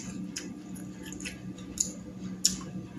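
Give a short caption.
A person eating seafood boil close to the microphone: about seven sharp, wet clicks and smacks at irregular intervals, over a faint steady hum.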